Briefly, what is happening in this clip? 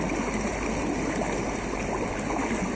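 Water rippling and trickling steadily along the hull of a canoe gliding over a lake, with small irregular splashes.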